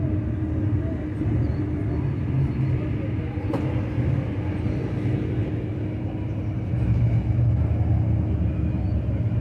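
A vehicle engine running with a steady low rumble and hum, briefly louder about three-quarters of the way through, with a single sharp click about halfway.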